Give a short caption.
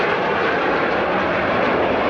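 Concorde's four Olympus 593 turbojets running loud as it makes a low pass over the airfield.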